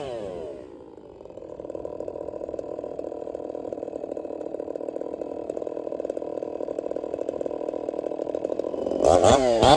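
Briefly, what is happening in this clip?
Echo chainsaw at full throttle cutting through a log with a test .325 chain.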